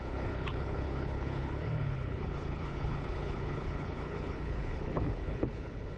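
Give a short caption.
Motorcycle engine running as the bike is ridden along a paved lane, gathering speed.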